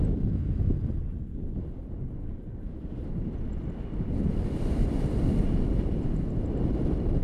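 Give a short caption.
Wind rushing over the camera microphone in flight under a tandem paraglider.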